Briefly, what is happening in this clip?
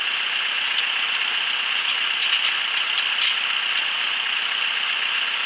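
Farm tractor engine running steadily at low speed while its front-end loader is worked.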